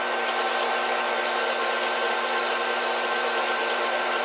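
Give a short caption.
Metal lathe running, its motor and gearing giving a steady hum, while a small boring bar cuts the bore of a metal filter step-up ring.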